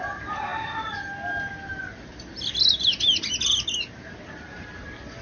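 Caged songbirds calling: a few drawn-out whistles, then, about two and a half seconds in, a second and a half of rapid high chirping, the loudest part. A short rustle at the very start.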